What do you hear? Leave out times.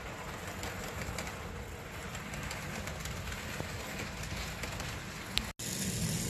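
Model train running on the layout's track: a faint steady hiss of wheels on rail with light clicks.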